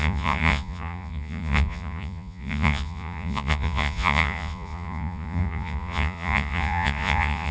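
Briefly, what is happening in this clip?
Tamiya Bullhead RC monster truck's twin electric motors and gearboxes running, with rattling and knocking as it drives through tall grass, heard from on board.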